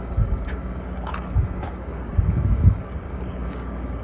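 Ice being crunched between the teeth and chewed close to the microphone: a string of short, crisp crunches with dull thuds from the jaw, most of them bunched about two and a half to three seconds in.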